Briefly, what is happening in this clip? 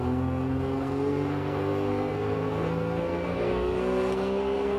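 Diesel pickup truck pulling a weight-transfer sled at full throttle.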